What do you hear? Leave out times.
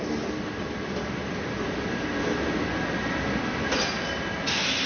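Paris Metro MF67 steel-wheeled train pulling into a station and slowing to a stop, its wheels and running gear rumbling on the rails.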